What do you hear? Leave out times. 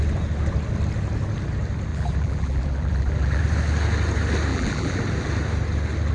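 Wind blowing across the microphone, a steady low buffeting over an even wash of wind and sea, with a faint steady hum underneath.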